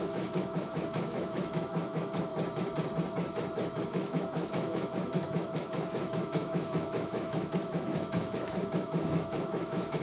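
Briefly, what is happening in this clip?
CNY E900 computerized embroidery machine stitching.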